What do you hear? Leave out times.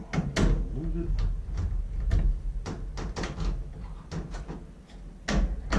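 Hand tools and screws clicking and knocking against the sheet metal of a dryer's control panel, with bumping and rubbing from handling, as the control board's screw is driven back in. The noise comes in two busy stretches with a quieter pause between, and ends in a quick run of ratchet clicks from a socket wrench.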